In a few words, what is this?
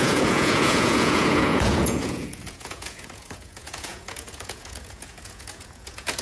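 firework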